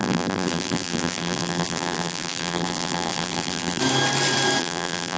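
Electric centrifugal juicer running steadily as carrots are pushed down its feed chute, a constant motor hum under a dense crackle of carrot being shredded.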